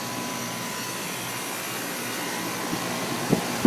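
Guardian 4-ton central air conditioner condensing unit running: a steady whoosh from the spinning condenser fan over its Bristol compressor, with a thin steady tone. A couple of short knocks come just before the end.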